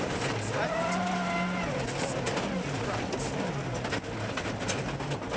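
Ford Focus WRC's turbocharged 2.0-litre four-cylinder rally engine heard from inside the cockpit under hard driving on gravel: the revs drop and climb again through gearshifts, about half a second in and again around one and a half seconds in. Gravel knocks and rattles against the car's underside throughout.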